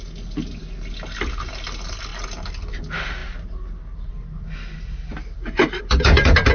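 Water running from a tap into a galley sink, a steady low hiss, with a brief loud voice-like outburst near the end.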